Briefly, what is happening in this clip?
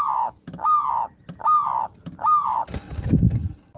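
Zebra doves (perkutut) cooing.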